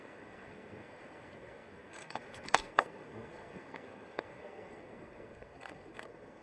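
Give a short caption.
Steady rush of fast river water past a boat, with several sharp clicks and knocks close to the microphone as a camera is handled against it.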